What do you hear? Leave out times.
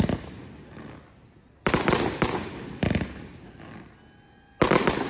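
Fireworks display.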